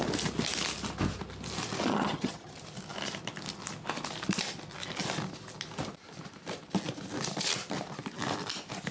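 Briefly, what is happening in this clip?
Cardboard box being handled and opened: irregular rustling, scraping and crinkling of cardboard flaps and packaging, with many sharp knocks and scuffs.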